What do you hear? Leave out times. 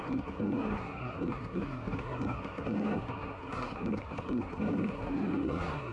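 300 cc two-stroke enduro motorcycle ridden on gravel, heard from the bike itself: the engine revs up and drops back again and again as the rider works the throttle, with wind and rattle on the microphone.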